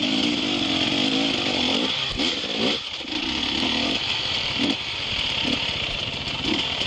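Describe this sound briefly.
Enduro dirt bike engine running loudly at trail pace, its revs rising and falling again and again as the throttle is worked.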